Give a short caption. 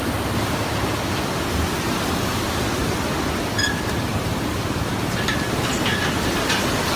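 Steady rushing of a fast, muddy river pouring over boulders, with a dozen or so short, sharp, high-pitched clinks or squeaks over it.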